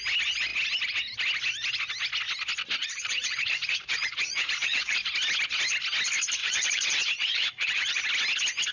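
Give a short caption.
Bird-lure recording of yellow-vented bulbuls (trucukan): a loud, unbroken chorus of many overlapping chattering calls.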